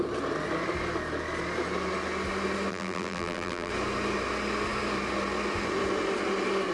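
Countertop blender running on a jug of tomatoes, scotch bonnet peppers and onions with a little water, making a pepper sauce. The motor starts abruptly, runs steadily for about seven seconds and winds down near the end, stopped short so the sauce stays coarse with pepper pieces.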